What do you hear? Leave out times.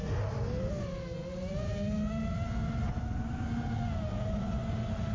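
QAV210 racing quadcopter's 2306 2400kv brushless motors on 4S with 5045 three-blade props, whining as they are throttled through a dive.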